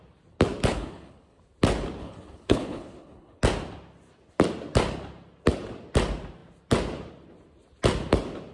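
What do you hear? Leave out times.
Wolff 'Decibell' firework cake firing shot after shot.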